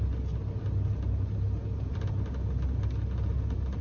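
Steady low rumble of a moving open-sided passenger cart carrying riders along a garden path.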